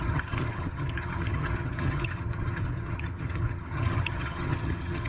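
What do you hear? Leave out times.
Steady, loud low rumble of wind buffeting and road vibration on a bicycle's seat-post-mounted GoPro Hero 2 while riding, with small ticks here and there.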